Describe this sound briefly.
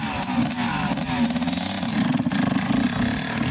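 Two-stroke Honda CR125 motocross bike revving as it pulls away and is ridden across a field, its pitch rising and falling with the throttle.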